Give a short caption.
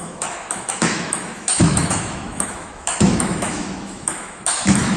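Table tennis ball clicking sharply, over and over, against bats and table in a rally, each hit ringing on briefly in a large hall.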